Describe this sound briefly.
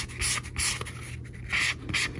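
A super-fine sanding sponge rubbed lightly back and forth over the painted edge of a vinyl tab, smoothing a dried coat of edge paint before the next coat.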